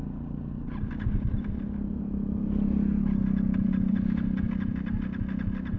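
A vehicle engine hums steadily, swells louder and then fades away near the middle, with a few light clicks.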